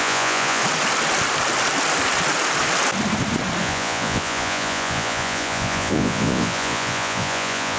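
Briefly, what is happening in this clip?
Steady rush of a shallow rocky stream flowing over stones.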